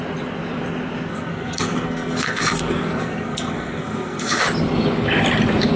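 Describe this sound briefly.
Light spinning rod and reel worked through a cast.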